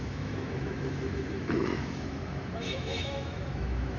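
Steady low rumble of a motor vehicle running on a road, with a short voice sound about two seconds in.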